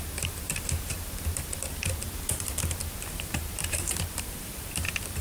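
Computer keyboard typing: quiet keystrokes clicking in an irregular run.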